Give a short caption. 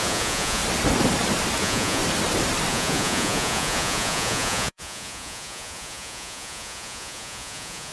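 Steady rain hissing, with thunder rumbling low a few times.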